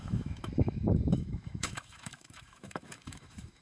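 Dull thumps and knocks against the wooden boat, heavy in the first two seconds and then a few sharp clicks, as a caught caiman is held down with a snare pole on the boat floor.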